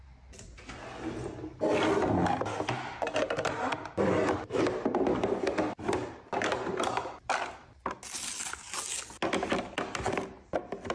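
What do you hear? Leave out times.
Plastic toiletries such as disposable razors and hairbrushes clattering, tapping and scraping as they are dropped and arranged in clear plastic drawer organizer bins, a rapid string of close-up knocks and rattles.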